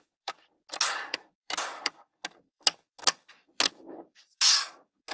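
Small magnetic balls clicking and snapping together at an irregular pace, with short rattling scrapes in between; the loudest scrape comes about four and a half seconds in.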